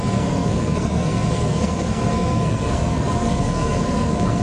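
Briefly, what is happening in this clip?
The EMD 567 diesel engine of an NZR DA class locomotive running steadily under way, heard from inside the cab, with a steady whine over the engine sound.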